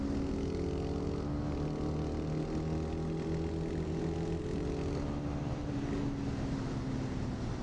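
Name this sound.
motorcycle engine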